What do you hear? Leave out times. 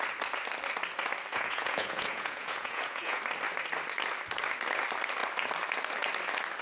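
Theatre audience applauding.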